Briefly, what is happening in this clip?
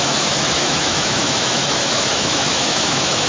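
A small waterfall running steadily, an even hiss of falling water with no breaks.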